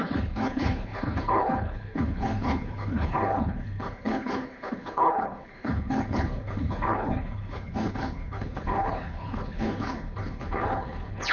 Exhibition OpeningㄝSony PCM D50 + Soundman OKM II
中正區 (Zhongzheng), 台北市 (Taipei City), 中華民國, 29 June 2013, ~21:00